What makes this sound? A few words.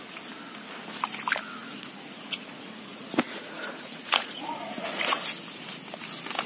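pigeon cage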